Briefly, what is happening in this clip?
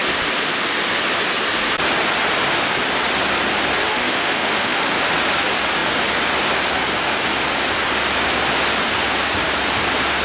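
Steady rush of falling water, an even hiss with no breaks.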